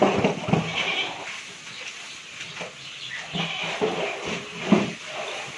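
A farm animal bleating, in several irregular calls, the loudest about four and a half seconds in.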